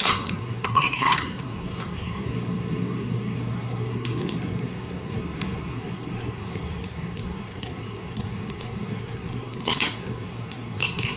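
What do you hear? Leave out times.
Plastic toy fruit pieces and a plastic toy knife clicking and knocking against each other and a plastic cutting board: about ten scattered sharp taps and clacks with pauses between them, over a steady low hum.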